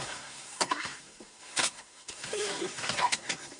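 Knocks, clicks and rattles of people moving about and settling into a Massey Ferguson tractor cab, with the cab door and fittings being handled. The engine is not running.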